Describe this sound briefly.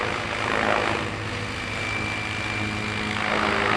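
Tazer 800 radio-controlled helicopter in flight: steady rotor and drive drone with a thin high whine.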